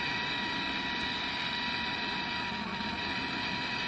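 Propane torch flame hissing steadily while it heats an aluminium part for brazing with an aluminium brazing rod.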